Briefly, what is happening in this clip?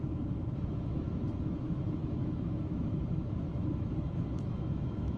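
Steady cabin noise of a Boeing 777-300 in flight, heard from a window seat beside the engine. The jet engine and airflow make an even, unbroken drone, with a faint steady hum running through it.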